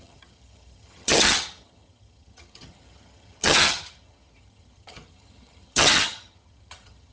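Pneumatic nail gun firing three times, about two and a half seconds apart, each a sharp crack with a brief tail, driving nails into oak edge trim. Faint clicks of handling come in between.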